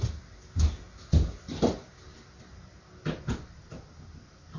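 Footsteps on a hard floor: a few soft thumps about half a second apart, a pause, then a few more.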